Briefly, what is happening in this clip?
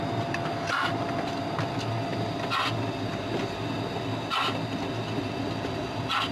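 O gauge model coal wagons and a small saddle-tank locomotive running along the track, their metal wheels making a steady rumble.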